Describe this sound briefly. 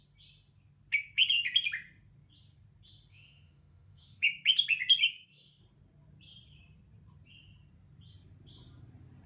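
Caged red-whiskered bulbul singing.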